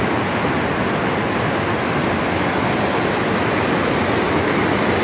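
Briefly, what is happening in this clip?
Steady rush of a mountain river running over rocks.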